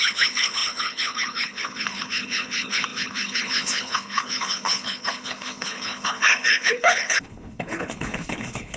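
Someone laughing in quick, continuous bursts over a steady low hum; the sound cuts off sharply about three-quarters of the way through.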